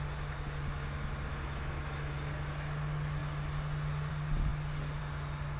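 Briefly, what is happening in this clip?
Diesel engine of a forestry harvester running steadily with a constant low hum.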